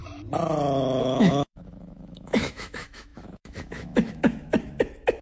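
A voice gives a loud, drawn-out wavering wail, then a run of short, sharp yelps that drop in pitch, several a second.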